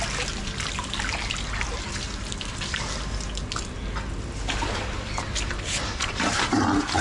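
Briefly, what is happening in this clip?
Steady low rushing background.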